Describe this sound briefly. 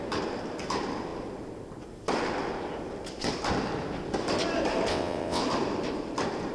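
Tennis ball being hit with rackets and bouncing during a rally on an indoor court: a series of sharp hits that ring out in a large hall.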